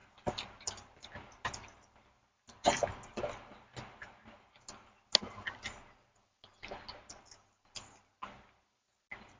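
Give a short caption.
Two people eating egg curry and rice by hand: wet chewing, lip smacks and fingers squishing rice, heard as an irregular string of short smacks and clicks.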